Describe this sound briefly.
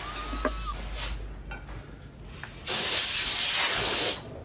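A Dremel rotary tool with a sanding band whines as it grinds down cured epoxy filler on a glazed ceramic platter.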